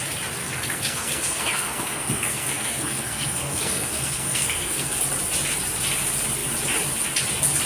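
Heavy monsoon rain pouring down, with water gushing and splashing in a steady rush; it cuts off suddenly near the end.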